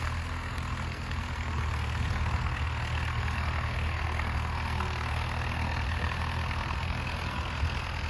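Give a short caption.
Vintage tractor engine running steadily under load as it pulls a plough.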